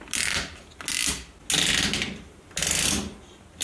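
Handlebar throttle lever worked back and forth by hand, pulling its cable, about once a second. Each stroke gives a short gritty run of rapid clicks.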